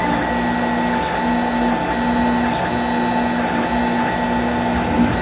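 Lulzbot TAZ 5 3D printer printing: its stepper motors whine in repeated short runs of about half a second each, with brief breaks between moves, over a steady hum. A light tick about five seconds in.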